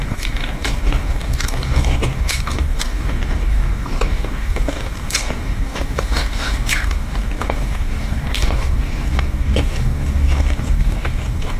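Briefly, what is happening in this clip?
A person chewing food, with many small mouth clicks and smacks.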